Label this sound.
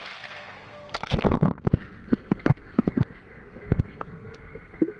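water splash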